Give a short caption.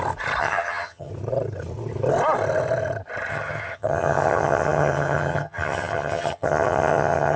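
A dog growling.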